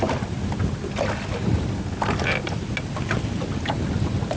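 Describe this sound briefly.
Small waves lapping and slapping against the hull of a bass boat on a choppy lake, in short irregular splashes over a steady low rumble.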